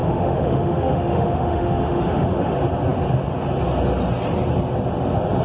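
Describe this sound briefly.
Steady drone of a truck's engine and road noise heard inside the cab while cruising on the highway.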